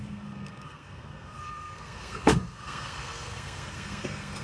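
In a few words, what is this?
cab chime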